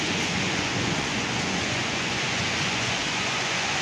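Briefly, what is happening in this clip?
Steady rain falling on stone steps and paving, an even hiss of drops.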